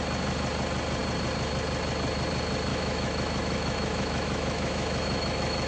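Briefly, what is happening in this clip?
A vehicle's engine idling steadily, with a thin, steady high tone above it.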